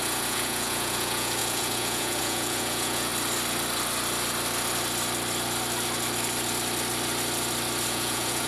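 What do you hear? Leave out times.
Multi-blade chopper-shredder grinding fibrous material, running with a steady, unbroken mechanical drone.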